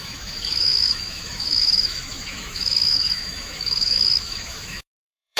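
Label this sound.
insect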